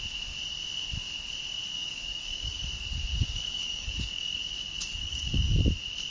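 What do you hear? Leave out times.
A cricket trilling without a break on one steady high pitch. A few low thuds are mixed in.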